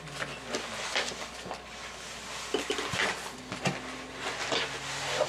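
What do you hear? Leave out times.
Papers being rustled and shuffled while someone searches for a homework sheet, in irregular bursts with small knocks and clicks of handling between them.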